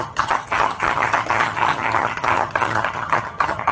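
Congregation clapping hands: many quick, overlapping claps for a few seconds.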